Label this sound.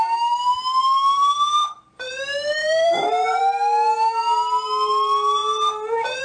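siren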